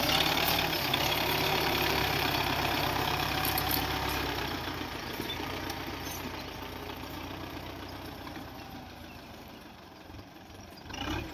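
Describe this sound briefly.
Belarus tractor's diesel engine running steadily as the tractor works loose earth with its front blade.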